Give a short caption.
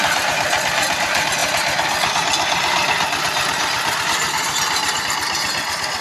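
A 14 hp single-cylinder diesel power tiller running steadily under load, with an even, fast firing beat, as it tills a rice paddy.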